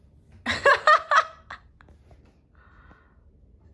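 A short, high-pitched burst of laughter, four quick 'ha' pulses, about half a second in.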